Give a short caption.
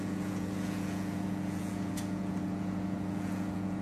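Steady hum of a running fiber laser cutting machine and its equipment, several tones at once.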